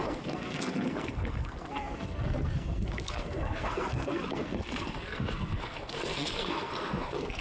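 Lake water sloshing and splashing around an inflatable pontoon boat as it is rowed with oars, with wind rumbling on the microphone.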